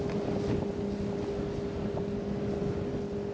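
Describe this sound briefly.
Jet boat outboard motor running at a steady drone as the aluminum boat runs up river rapids.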